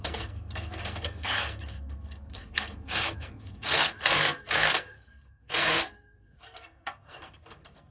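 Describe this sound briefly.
Hand and power tools at work fitting exhaust headers and a Y-pipe: irregular clicks and metal knocks.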